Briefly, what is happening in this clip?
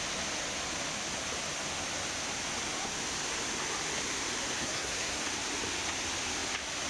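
Waterfall rushing steadily: an even, loud noise of falling water.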